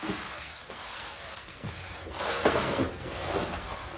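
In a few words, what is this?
mop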